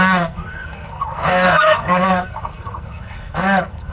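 Domestic geese honking, four or five separate calls spaced about a second apart.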